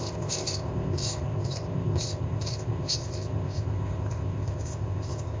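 Naked Armor Erec straight razor scraping through lathered stubble on the cheek in short strokes, about two a second, over a steady low hum.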